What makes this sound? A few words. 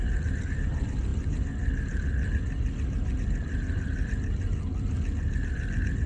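fishing reel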